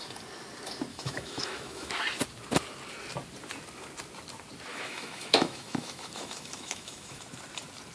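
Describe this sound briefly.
Guinea pigs chewing lettuce: a soft, irregular crunching and clicking of small bites.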